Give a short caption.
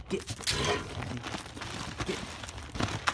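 Plastic bag of ice crinkling and rustling as hands pull at its top to get it open, with many small sharp cracks and clicks mixed in.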